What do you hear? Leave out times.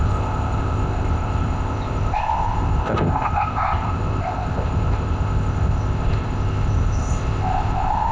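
Busy city-street traffic.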